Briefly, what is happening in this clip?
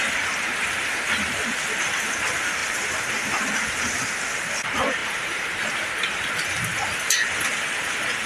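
Heavy rain and hail pouring down in a dense, steady hiss, with occasional sharper hits.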